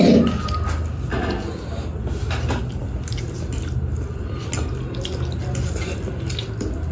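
People eating instant noodles: quiet wet chewing and slurping with small scattered clicks, after a brief cough at the very start.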